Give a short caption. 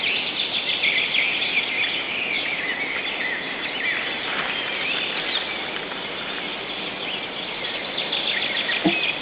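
Small songbirds chirping and singing in a busy, overlapping chorus, with a few short sharp clicks.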